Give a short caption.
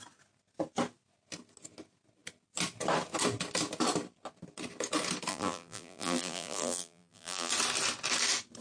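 Plastic housing and parts of a VIP-101 desk telephone being handled and pried apart: an irregular run of clicks, knocks and scrapes.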